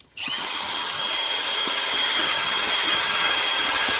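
Electric drill motor spinning up about half a second in and then running at a steady speed with a high whine, typical of a drill-driven mixer stirring groundbait.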